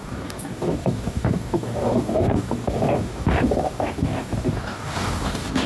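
Irregular soft knocks and rustles of a phone being handled and moved, with a short hiss near the end.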